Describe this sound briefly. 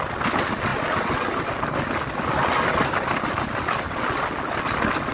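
Passenger train running slowly into a station, heard from a carriage window.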